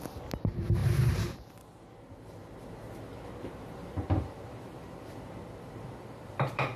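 Close clicks and a rubbing clatter as the recording phone is handled and propped on a kitchen counter, followed by two light knocks of kitchen things set down, the second a little before the end.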